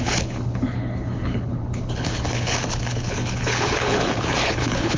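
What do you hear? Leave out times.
Clear plastic bag crinkling and rustling, with scraping against a foam packing insert, as a boxed figure is worked loose by hand.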